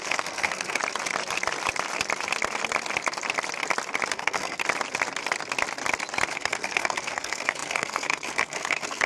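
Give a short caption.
A large crowd applauding steadily and without a break, with many hands clapping close by.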